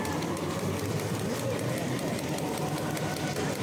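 Crowd applause: a dense patter of many hands clapping, steady throughout, over general crowd noise.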